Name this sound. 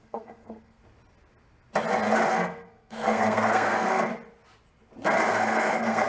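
starter motor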